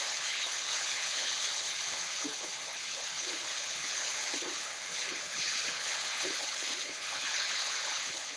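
Boiled ash gourd greens sizzling in hot oil in a metal wok as a flat spatula stirs them together with fried dried fish: a loud, steady frying hiss.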